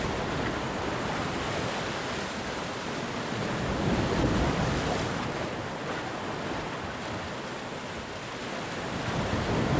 Brimley Rd S, Scarborough, ON, Canada - Waves of Lake Ontario 3
Heavier waves breaking against shoreline rocks.
15 August 2019, ~15:00